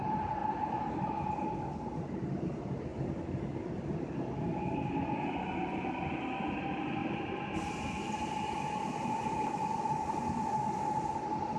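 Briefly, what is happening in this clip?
Gwangju Metro Line 1 train running, heard from on board: a loud, steady rumble of wheels on rail.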